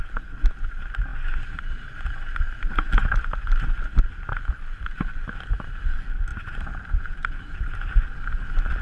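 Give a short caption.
Mountain bike descending an enduro trail at speed: a continuous rumble of tyres and wind on the microphone with a steady high buzz, broken by frequent sharp clicks and knocks as the bike rattles over rough ground.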